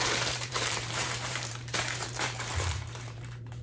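Plastic wrapping of bulletin-board border packs crinkling as they are handled, in irregular rustles that die down over the last second or so.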